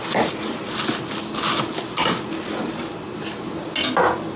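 Knife and plate clinking as a toasted grilled cheese sandwich is cut in half and its halves are handled on a ceramic plate: a few sharp clicks, two close together near the end.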